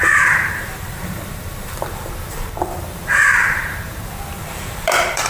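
A crow cawing twice, each call about half a second long and about three seconds apart, followed near the end by a short, sharp clatter.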